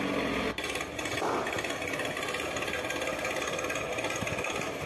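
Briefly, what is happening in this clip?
Engine-like rapid rhythmic chugging, like a tractor engine putting along.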